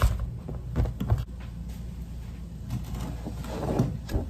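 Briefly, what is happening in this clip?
A few light knocks and scrapes of a plastic cutting board and a kitchen knife being moved and set down on a granite countertop, over a steady low hum.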